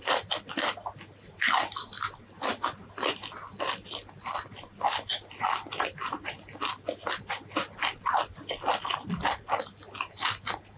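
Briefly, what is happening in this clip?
Close-up mouth sounds of eating: crisp, irregular crunching and chewing of raw vegetables and fried fish with rice, without pause.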